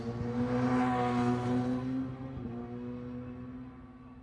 Leicester, UK - british superbikes 2002 ... superbikes ...
british superbikes 2002 ... superbike free practice ... mallory park ... one point stereo mic to minidisk ... date correct ... time not ...